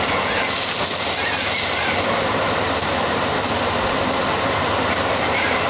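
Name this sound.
plastic bag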